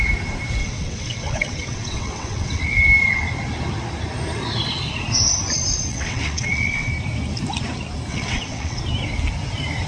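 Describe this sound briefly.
Small birds chirping and calling on and off.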